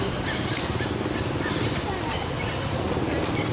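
A steady low engine rumble with an even pulse, as of a motor vehicle running nearby, with faint scattered ticks above it.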